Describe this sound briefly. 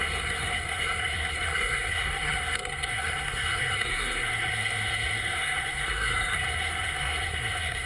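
Motorcycle engine running, close to the camera mounted on the bike.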